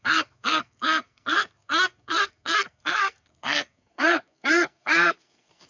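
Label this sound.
duck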